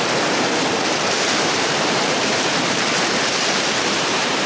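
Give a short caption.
A stream in flood, swollen by a winter thaw and heavy rain, rushing and churning as brown whitewater in standing waves.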